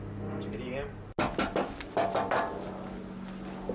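A quick run of about five sharp, clattering knocks of hard objects, the loudest sounds here, starting about one and a half seconds in after an abrupt cut.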